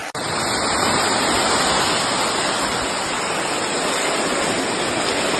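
Fast, churning water rushing against the concrete bank of a lined canal: a steady, even rush that starts suddenly a moment in.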